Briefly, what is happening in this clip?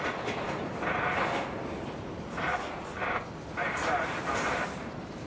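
Freight train of covered hopper and tank cars rolling past at a grade crossing, a steady rumble of wheels on rail with clickety-clack over the joints.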